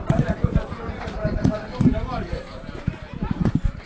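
Open-air ambience of a football pitch during a stoppage: distant voices of players and onlookers calling out, broken by scattered sharp knocks and thumps.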